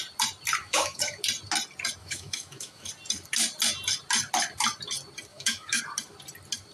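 Wire balloon whisk beating eggs and milk in a steel bowl, its wires clicking against the bowl in a quick rhythm of about three to four strokes a second.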